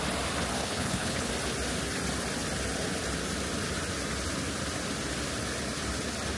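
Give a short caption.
Flowing water rushing steadily and loudly, an even unbroken rush with no separate splashes.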